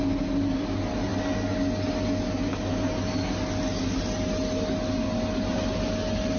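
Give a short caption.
Steady machine noise: a constant hiss with an even, high whine and a lower hum, unchanging throughout.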